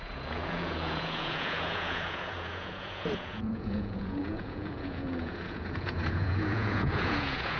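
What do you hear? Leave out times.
Radio-controlled speedboat running fast across the river shallows, its motor and hull spray making a steady rushing hiss, with a couple of sharp knocks.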